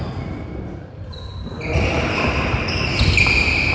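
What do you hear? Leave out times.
Doubles badminton play on an indoor court.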